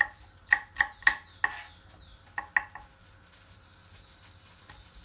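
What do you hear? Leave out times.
Knife slicing an onion on a chopping board.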